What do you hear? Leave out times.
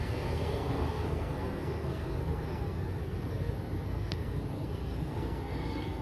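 Steady rumble of road traffic passing on a nearby road bridge, with a low, continuous hum of engines and tyres.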